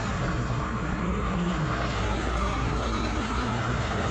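Steady road-traffic noise with a low rumble.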